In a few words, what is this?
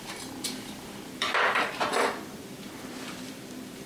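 paint palette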